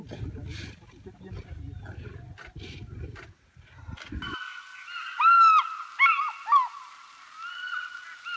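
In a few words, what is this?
birds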